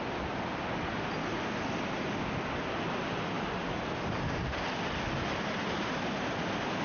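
Strong dust-storm wind blowing steadily, with low gusts buffeting the microphone; it grows a little louder and brighter about halfway through.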